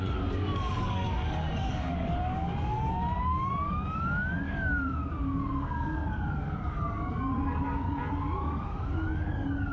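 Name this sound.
police siren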